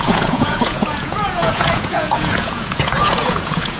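Several people talking and calling in the background, overlapping, over a steady rushing noise.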